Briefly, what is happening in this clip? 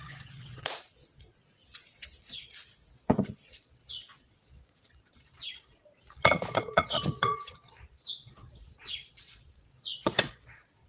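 Wet eating sounds from a fufu and soup meal: scattered mouth smacks and clicks.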